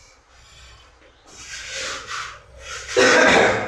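A softer rustle about two seconds in, then a single loud cough near the end.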